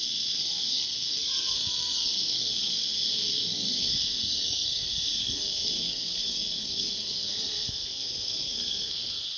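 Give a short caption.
Chorus of cicadas.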